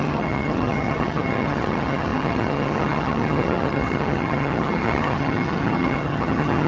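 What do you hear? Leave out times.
Steady low background rumble with a faint high-pitched tone pulsing on and off throughout.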